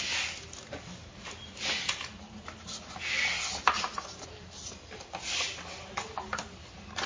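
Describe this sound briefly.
Paper and cardboard packaging being handled.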